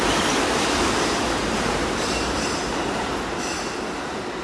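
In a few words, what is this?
subway train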